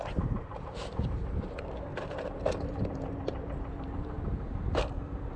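Scattered clicks and clatters of a plastic tackle box and lures being handled, over a steady low rumble.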